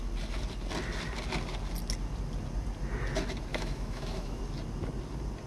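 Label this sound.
cat claws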